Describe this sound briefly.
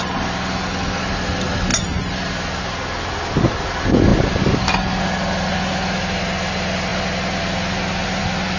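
Sharp metallic clicks and clinks from brass hose fittings being handled with pliers, over a steady low machine hum.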